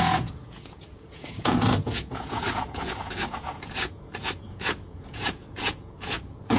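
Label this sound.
cordless drill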